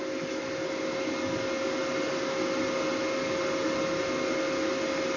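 Steady mechanical whir of a running machine, with a constant hum tone over a rushing noise, slowly growing a little louder.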